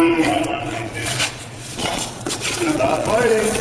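Metal clinking and rattling from handcuffs and restraint gear as officers hold a man down in a chair, with a man's voice heard over it.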